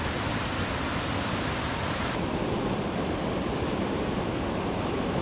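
Steady rush of a fast whitewater river pouring over boulders, loud and close. About two seconds in, the sound turns duller.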